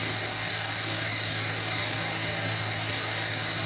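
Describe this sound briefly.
Electric sewing machine running.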